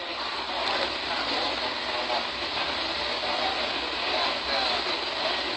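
Steady rushing background noise with faint, indistinct voices under it.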